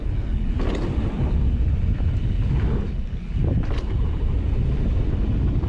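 Wind rushing over a riding mountain bike's camera microphone, over the rumble and rattle of the bike rolling fast down a dirt trail, with sharp knocks about a half and three and a half seconds in.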